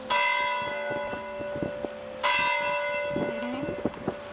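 Church tower bell ringing the call to prayer: two strokes about two seconds apart, each ringing on and slowly fading.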